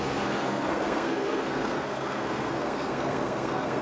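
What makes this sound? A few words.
helicopter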